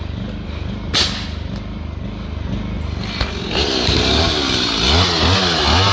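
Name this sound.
chainsaw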